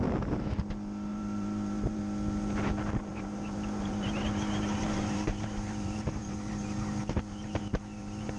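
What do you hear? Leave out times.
Outboard motor running steadily at an even pitch, driving a boat along.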